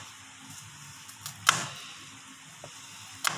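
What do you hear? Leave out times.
Chef's knife chopping through an onion and striking the cutting board.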